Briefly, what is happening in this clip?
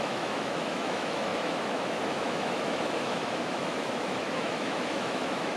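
Steady rush of sea surf breaking on the beach.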